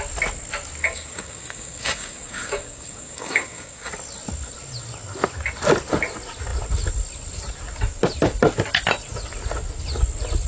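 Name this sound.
rooster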